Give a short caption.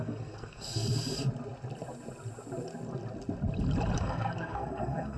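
Scuba diver breathing through a regulator underwater.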